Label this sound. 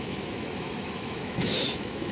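background noise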